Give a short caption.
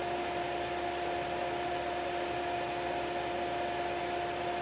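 A fan running steadily, with a constant two-note hum over its whirr.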